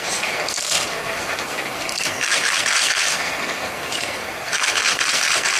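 Short runs of rapid mechanical clicking, about six clicks a second: a brief run at the start and about a second in, then longer runs around the middle and near the end, over a faint hiss.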